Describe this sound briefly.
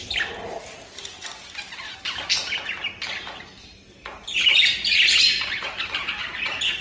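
A flock of budgerigars chirping and singing, in loud bursts with quieter stretches between.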